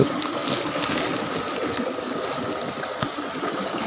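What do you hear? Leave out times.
A stream running steadily.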